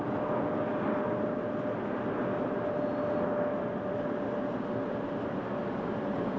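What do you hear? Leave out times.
A departing Boeing 747-8 freighter's four GEnx jet engines: a steady, loud roar with one whine held at a near-constant pitch running through it.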